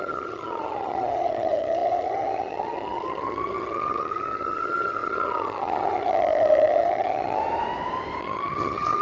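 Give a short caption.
Emergency-vehicle siren wailing.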